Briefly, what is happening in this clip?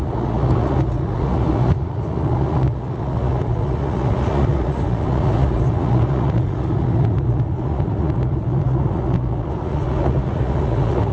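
Steady tyre and engine rumble of a car driving at freeway speed, heard from inside the cabin.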